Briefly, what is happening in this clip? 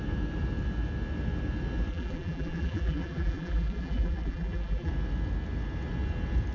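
Airbus A321 jet engines at takeoff thrust, heard inside the cabin: a heavy, steady rumble with a steady whine on top.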